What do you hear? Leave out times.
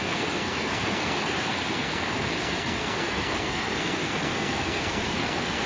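Whitewater rapids rushing over rocks, a steady full roar of moving water.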